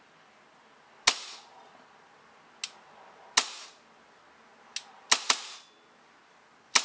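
Gas blowback airsoft pistol (a Tokyo Marui Hi-Capa type fitted with a 3D-printed Kensprop blowback unit) fired semi-auto through a chronograph: a string of sharp, loud cracks as the slide cycles, about ten shots at uneven spacing, some in quick pairs.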